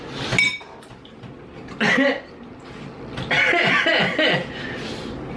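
A man coughing from the heat of spicy noodles: one rough cough about two seconds in, then a run of coughs about a second later. A sharp click comes about half a second in.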